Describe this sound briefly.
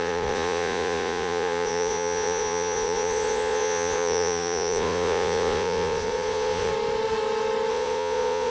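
Brushless motors and propellers of a QAV250 racing quadcopter, heard from its onboard camera.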